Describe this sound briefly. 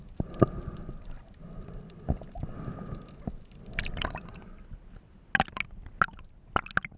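Muffled underwater sound through a submerged camera.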